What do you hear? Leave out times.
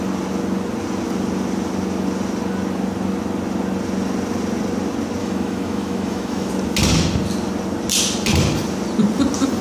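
A steady low mechanical hum.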